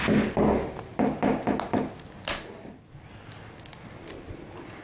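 Fingers picking and peeling at the wrapping of an L.O.L. Surprise toy ball: a run of sharp crinkles and clicks over the first two and a half seconds, then only faint ticks. The layer is stubborn and hard to open.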